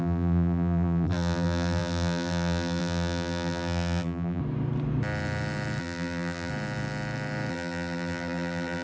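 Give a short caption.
AC TIG welding arc buzzing on aluminium section.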